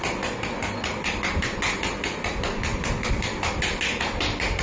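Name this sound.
chest percussion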